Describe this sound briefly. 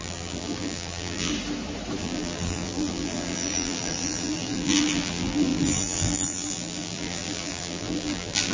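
Aluminium solar-frame production machinery running: a steady motor hum.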